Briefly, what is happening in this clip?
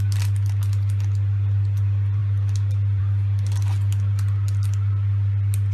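Plastic packaging crinkling and sandpaper sheets rustling as they are handled, with scattered small clicks and taps, over a steady low hum.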